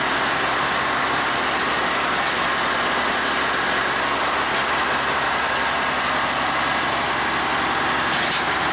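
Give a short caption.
Massey Ferguson 1105 tractor's six-cylinder diesel engine running steadily while its front loader raises and lowers the bucket.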